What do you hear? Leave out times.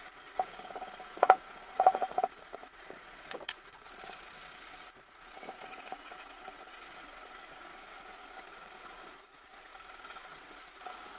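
An abrasive being rubbed and scraped by hand over a copper plate, giving a steady scratchy rasp.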